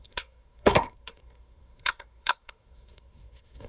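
Irregular light clicks and taps from hands handling plastic devices, the loudest about a second in and a small cluster a little after two seconds.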